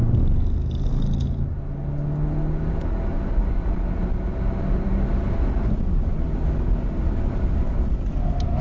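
Hyundai Avante Cup race car's engine heard from inside the cabin, pulling hard in third gear with its note rising in pitch as it revs from about 3,300 toward 6,000 rpm, over loud wind and tyre noise. Near the end the revs fall back as the driver brakes.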